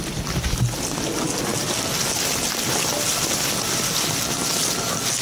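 Small utility vehicle (UTV) driving along a grassy field track, tyres hissing over grass and dry leaves, with a faint whine that rises slowly as it picks up speed. A low thump sounds about half a second in.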